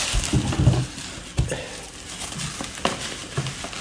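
Bubble wrap rustling and crinkling as it is handled and pulled open, with scattered light clicks.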